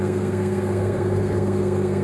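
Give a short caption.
Small helicopter running at ground idle on the pad.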